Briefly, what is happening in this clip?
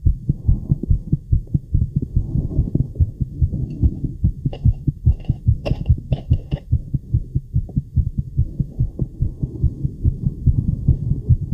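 Fast heartbeat heard through a Littmann stethoscope on the chest, an even run of low thumps racing at about 135 to 140 beats a minute.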